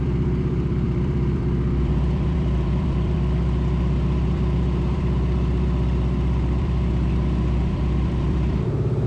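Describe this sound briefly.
Float plane's piston engine and propeller droning steadily, heard from inside the cabin. The pitch of the drone shifts a few times as the power changes.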